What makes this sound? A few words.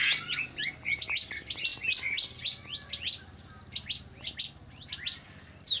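prinia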